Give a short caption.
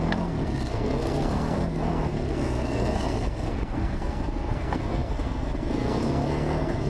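TGB 425 quad's single-cylinder four-stroke engine running under load.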